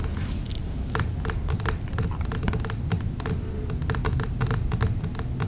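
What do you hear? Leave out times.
Rapid, dense tapping and scratching on small mini-bar bottles, over a steady low background hum.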